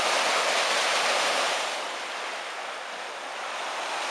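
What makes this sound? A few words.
waves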